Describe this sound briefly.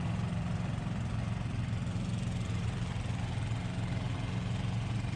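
Ariens Deluxe 24 two-stage snowblower engine running under load while clearing and throwing snow.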